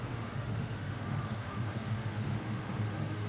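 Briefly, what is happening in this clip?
Mixed hill traffic labouring round a wet hairpin bend.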